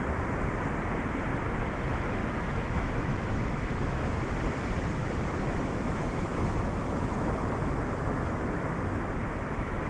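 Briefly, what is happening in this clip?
Surf breaking and washing up a sandy beach: a steady rush of noise that slowly swells and eases, with wind rumbling on the microphone.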